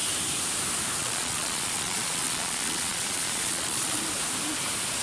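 Steady rushing of whitewater from a waterfall stream tumbling over boulders, an even, unbroken hiss of moving water.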